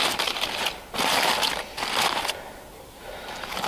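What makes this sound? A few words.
aluminium foil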